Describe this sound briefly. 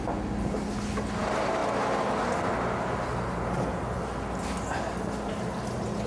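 Stainless wall oven door being opened.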